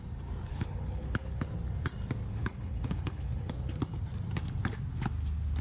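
A basketball being dribbled on an outdoor tiled sport court: a string of sharp, irregular bounces over a heavy low rumble on the camera microphone.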